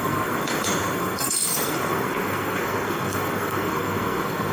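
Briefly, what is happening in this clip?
A small metal spoon clinking against metal kitchen containers.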